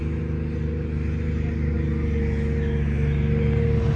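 A large vehicle engine running steadily at a constant speed, a low, even drone that grows slightly louder toward the end.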